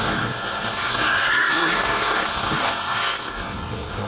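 Distant nitro-engined RC helicopter (Thunder Tiger Raptor 50) flying high overhead. Its engine whine rises and falls in pitch, under a haze of wind noise.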